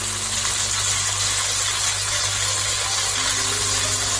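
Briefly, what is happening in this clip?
Flour-dusted plaice fillets sizzling steadily in olive oil in a stainless steel pan, a gentle shallow fry over lowered heat, with fine crackling throughout. A low steady hum runs underneath.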